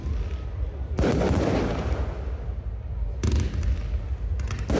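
Fireworks bursting: three loud bangs, about a second in, midway and near the end, each trailing off in a long rumbling echo, with smaller cracks between.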